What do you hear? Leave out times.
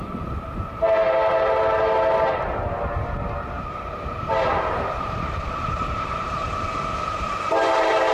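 CSX diesel locomotive's air horn sounding the grade-crossing signal: two long blasts, a short one and a long one.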